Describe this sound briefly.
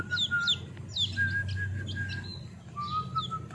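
A brood of week-old chicks peeping continuously.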